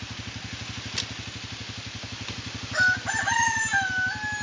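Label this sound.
rooster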